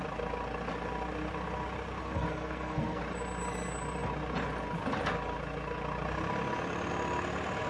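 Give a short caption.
JCB 3CX backhoe loader's diesel engine running steadily as the machine works. A few sharp knocks come through.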